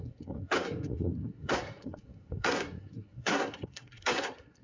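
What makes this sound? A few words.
hammer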